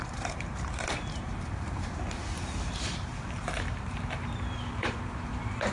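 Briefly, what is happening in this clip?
A dog chewing a rack of raw young beef ribs, the soft rib bones crunching, with about six sharp cracks as they give way.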